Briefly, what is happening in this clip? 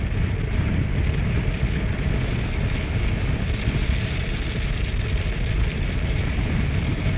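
Steady rush of wind buffeting a vehicle-mounted action camera's microphone, over tyre and road noise from a van driving along a paved highway.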